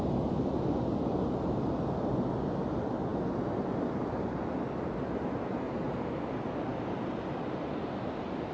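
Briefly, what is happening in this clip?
Ocean surf on a sandy beach.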